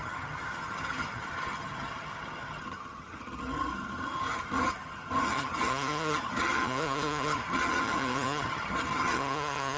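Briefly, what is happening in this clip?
Suzuki RM250 two-stroke motocross bike ridden across rough ground, its engine revving up and falling back again and again as the throttle is worked. Wind buffets the helmet-mounted microphone throughout.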